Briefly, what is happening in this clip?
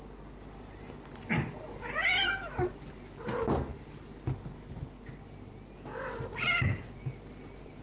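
Two domestic cats tussling.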